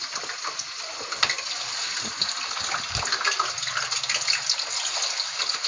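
Raw chicken pieces sizzling in hot ghee as more pieces are laid into the pan: a steady hiss with scattered crackles, and a soft thud about three seconds in.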